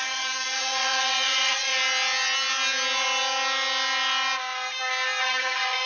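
Truck air horns blowing long, sustained blasts, several tones sounding at once as a chord that shifts to a different set of tones a little under four and a half seconds in.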